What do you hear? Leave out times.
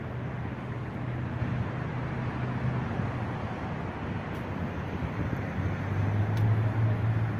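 Steady noise of road traffic, with engines humming past.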